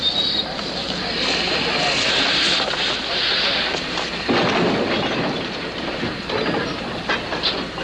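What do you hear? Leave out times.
Rail yard train sounds: scattered clanks and rumble.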